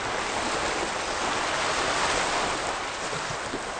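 Steady wash of surf on a beach, an even hiss that swells slightly about two seconds in.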